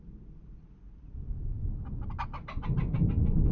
Whitehill, Nova Scotia, CANADA
A thunder storm moves in from the South East into rural Nova Scotia. Recorded on the North Side of a barn with free range chickens nearby.June 18th 2010. Recordist, Mark Brennan of Wild Earth Voices.
World Listening Day
NS, Canada, 18 July 2010